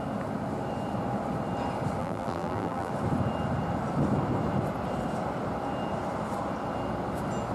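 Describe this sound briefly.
Construction-site and street ambience.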